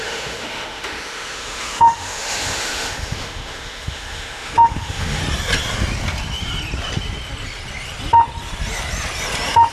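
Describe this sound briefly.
Five short, loud beeps from a race lap-timing system at uneven intervals, each marking an RC short-course truck crossing the timing line, over a steady background of the model trucks running on the dirt track.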